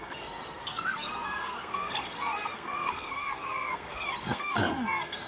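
A flock of birds calling faintly, many short rising-and-falling calls overlapping throughout. A brief louder low sound falls in pitch about four and a half seconds in.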